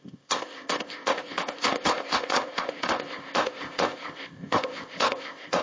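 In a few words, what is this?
bangs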